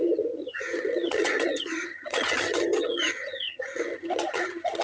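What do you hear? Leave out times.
A flock of domestic pigeons cooing almost continuously, many overlapping coos, with a few short noisy bursts now and then.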